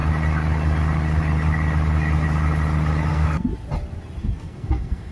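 Local passenger train running, heard through an open carriage window: a steady diesel engine hum over rushing rolling noise. It cuts off abruptly about three and a half seconds in, leaving a much quieter, uneven low rumble.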